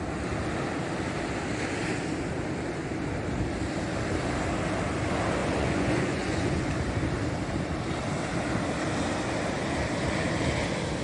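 Surf washing onto a beach, a steady rush that swells and eases slowly, with wind buffeting the microphone.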